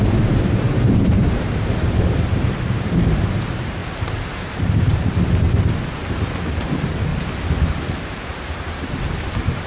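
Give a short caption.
Steady rain with rolling thunder.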